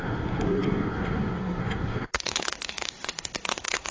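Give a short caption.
Dashcam vehicle's cabin road and engine noise while driving in rain, with the engine note falling as it slows down.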